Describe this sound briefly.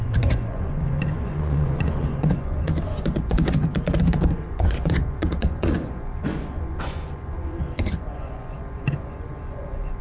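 Typing on a computer keyboard.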